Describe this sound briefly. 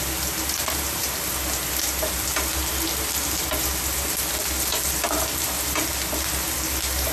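Food frying and sizzling in a pan while a spoon or spatula stirs it, with scattered sharp clicks and scrapes against the pan.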